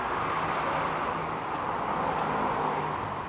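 A car passing on the street. Its tyre and engine noise swells to a peak and eases off toward the end.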